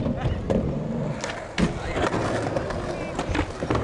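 Skateboard wheels rolling on concrete, with several sharp clacks of boards hitting the ground.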